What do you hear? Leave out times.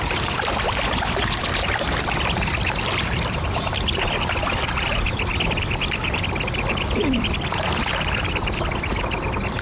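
Mandarin ducks paddling and jostling in a tight flock, their splashing churning the water steadily.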